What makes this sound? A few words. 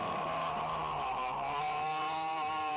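human voice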